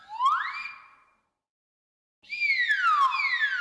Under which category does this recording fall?
Sound effects > Objects / House appliances